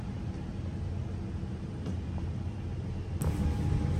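Low steady rumble of background room noise. About three seconds in it grows a little louder and a faint steady hum joins it.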